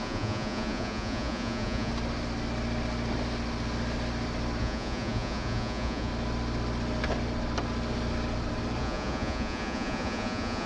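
DAF LF truck's diesel engine running steadily, heard from inside the cab. Near the end the engine note drops and there is a brief harsh grating as a gear change is crunched with the manual gearbox.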